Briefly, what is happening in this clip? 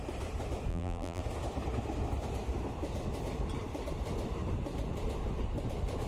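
A passenger train passing, a steady rumble with the clatter of wheels over the rails.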